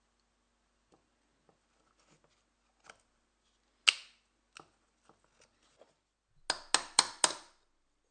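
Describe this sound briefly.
Tools and small metal parts being handled on a workbench.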